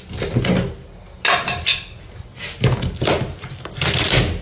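Painted wooden tongue-and-groove ceiling boards being shoved upward and broken open by hand: four short bouts of knocking and splintering wood, about a second apart.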